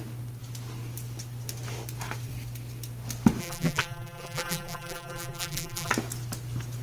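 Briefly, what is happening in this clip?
Scattered light clicks and taps from a puppy and a white-bellied caique moving about and playing on the floor.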